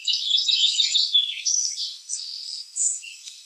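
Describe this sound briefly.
Songbirds calling and chirping in short, high-pitched phrases on and off throughout.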